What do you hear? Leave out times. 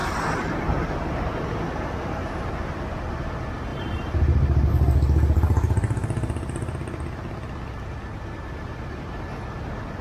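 Traffic standing at a junction: idling truck and motorcycle engines make a steady low rumble.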